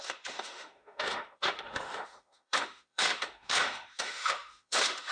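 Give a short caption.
A knife blade slicing through a sheet of paper, heard as a quick, irregular run of scratchy cuts and paper rustles.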